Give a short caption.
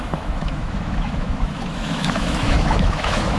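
Strong wind blowing across the microphone in uneven gusts, over the wash of small waves in shallow water.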